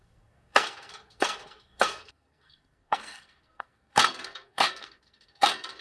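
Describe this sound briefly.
Cleavers chopping on round wooden chopping blocks.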